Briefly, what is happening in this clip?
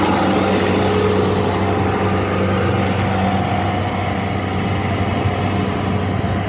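Kubota combine harvester's engine running with a steady hum as the tracked machine drives along a paved road.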